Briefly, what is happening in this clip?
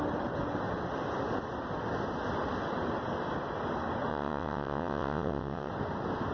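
Freight train of tank cars rolling past, a steady rumble of wheels on the rails.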